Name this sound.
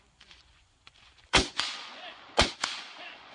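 rifle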